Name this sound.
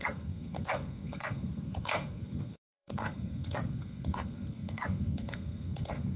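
computer mouse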